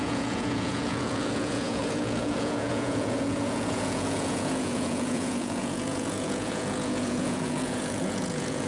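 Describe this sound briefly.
Several junior sprint car engines running together as the cars lap a dirt track.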